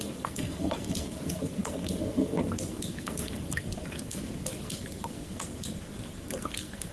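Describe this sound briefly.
Water dripping and splashing: many irregular small plinks of drops over a low, steady wash.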